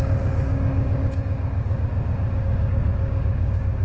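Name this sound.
diesel locomotive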